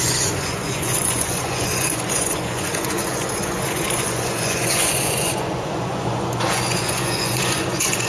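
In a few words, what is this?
robot motor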